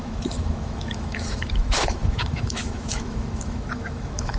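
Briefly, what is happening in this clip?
Raccoon eating food from dishes on the ground: scattered small crunches and clicks over a steady low hum.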